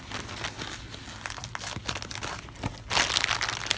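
Plastic mailer bag crinkling and rustling as it is handled and pulled open by hand, with a louder stretch of crinkling about three seconds in.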